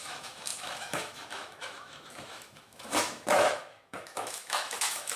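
Wooden skateboard knocking and clattering on a concrete floor as shoes step and stomp on the deck: scattered knocks, with two loud clacks in quick succession about three seconds in.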